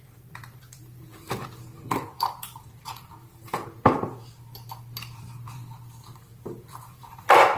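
Handling noises of a small cardboard jewellery box being opened: scattered light clicks and taps as the lid is lifted, and one louder short handling noise about three-quarters of the way through, over a faint low hum.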